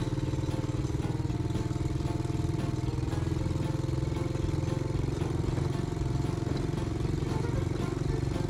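ATV engine running steadily while riding, with an even level throughout.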